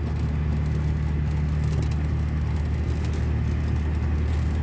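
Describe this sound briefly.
Steady low rumble of a moving road vehicle's engine and tyres, heard from inside the cabin, with a few faint clicks and rattles.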